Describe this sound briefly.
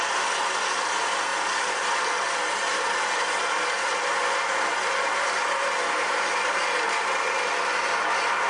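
A wood lathe spins a pen blank on a mandrel while a hand-held turning tool cuts into it. The result is a steady rasping scrape over the hum of the lathe.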